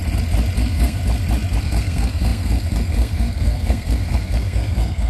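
LS-swapped V8 engine of a jet boat running at idle, a deep, even throb of exhaust pulses.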